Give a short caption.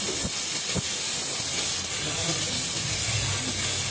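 Gas welding torch flame hissing steadily while aluminium is welded.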